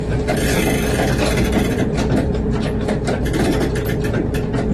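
Seth Thomas chain-driven grandfather clock being wound by hand: the chain is pulled down through its sprocket, and the click and ratchet clicks rapidly as the weight is drawn up.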